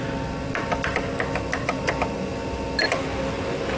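Typing on a computer keyboard: a quick run of about a dozen key clicks, then two louder clicks close together about three seconds in, over a faint steady hum.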